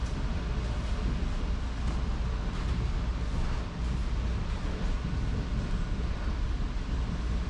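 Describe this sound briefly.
Steady low rumble of a moving subway train heard from inside the car.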